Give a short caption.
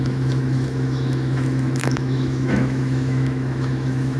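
A steady low electrical hum.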